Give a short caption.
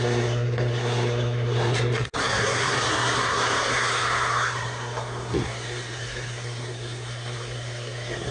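Power drill boring pocket holes through a pocket-hole jig into plywood, over a steady low machine hum.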